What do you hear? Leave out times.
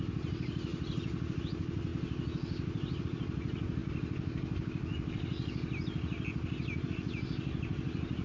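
An engine running steadily with a fast, even pulse, while small birds chirp over it.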